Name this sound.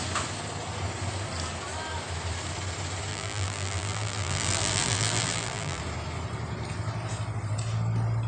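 vehicle engine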